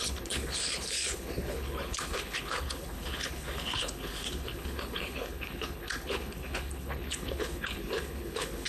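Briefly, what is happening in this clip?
A person chewing mouthfuls of rice and kimchi stew close to the microphone, with many short mouth clicks and smacks throughout.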